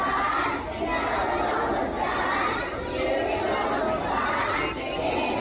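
A large group of young children's voices calling out together over the chatter of a crowded hall.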